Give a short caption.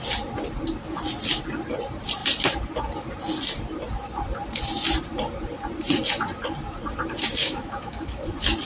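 Kitchen knife slicing a fresh celery stalk into pieces on a plate.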